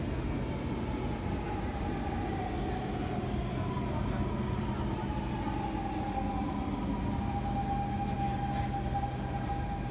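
Metro train pulling into the opposite platform, its motor whine falling in pitch as it slows and then levelling off into a steady tone. Under it runs the steady hum of the C151 train standing with its doors open.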